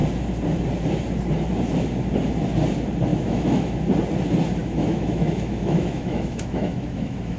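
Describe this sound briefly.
Passenger train running at speed, heard from inside the carriage.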